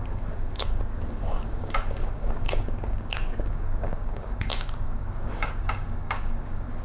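Close-miked eating of a dacquoise: chewing with wet mouth clicks and crackles at irregular intervals, and a fresh bite about five and a half seconds in, over a low steady hum.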